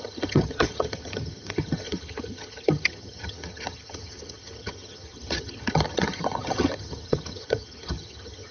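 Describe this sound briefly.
Thin plastic cups and snap-on lids clicking and knocking as they are handled, lidded and set down on an aluminium tray: a string of irregular sharp clicks.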